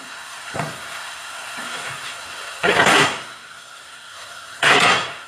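A frying pan of linguine being tossed over a gas burner, giving two loud noisy rushes about half a second long, one about three seconds in and one near the end, with a few faint knocks of the wooden spoon against the pan before them.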